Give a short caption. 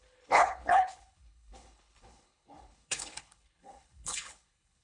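A utensil stirring chopped salsa in a stainless steel bowl.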